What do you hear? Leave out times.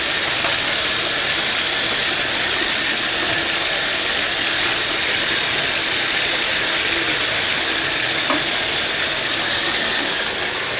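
Water running steadily into a bathtub, a constant rushing hiss, while a beagle is bathed.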